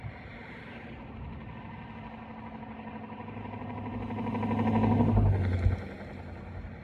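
A motor vehicle passing close by on the road: its engine and tyre noise build to a peak about five seconds in, then drop away quickly.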